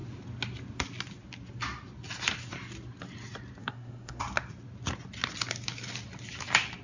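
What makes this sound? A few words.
plastic bag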